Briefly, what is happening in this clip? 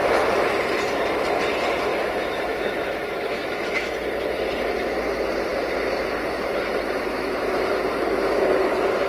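Diesel railcar passing close by.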